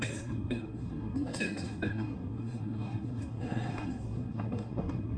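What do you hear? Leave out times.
Knife and fork clinking and scraping against a plate as food is cut, a few scattered clinks over a faint steady low hum.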